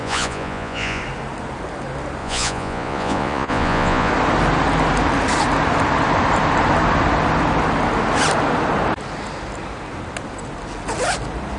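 Hoodie zippers being pulled, five short zip rasps a couple of seconds apart. Underneath is a steady noise that grows louder through the middle and cuts off suddenly about three-quarters of the way in.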